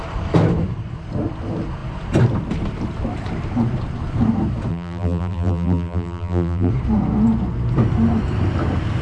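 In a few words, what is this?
boat engine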